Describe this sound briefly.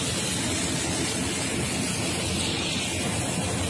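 Yanmar combine harvester running while harvesting corn.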